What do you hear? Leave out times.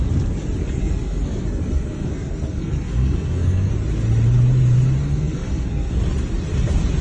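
Jeep Grand Cherokee WJ driving a rough gravel trail: the engine runs under the rumble of tyres and suspension, its note rising and falling a couple of times.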